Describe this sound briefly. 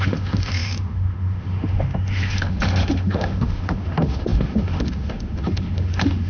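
A hooked smallmouth bass being played at the side of a small boat.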